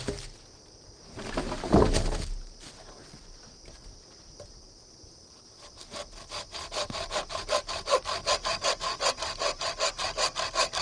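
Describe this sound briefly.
Wooden-framed bucksaw cutting through a log in quick, even back-and-forth strokes, the blade rasping through the wood.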